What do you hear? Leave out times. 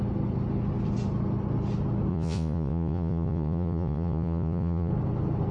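A steady low machine hum made of several low tones.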